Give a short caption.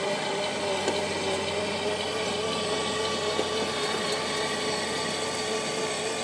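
A small motor running steadily at one pitch, a hum with a higher whine above it.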